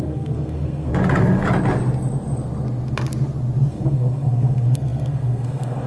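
Steady low rumble inside a Leitner six-seat gondola cabin running on the haul rope. About half a second in comes a louder rattling rumble for about a second as the cabin's grip crosses the roller sheaves of a support tower, and a sharp click follows shortly after.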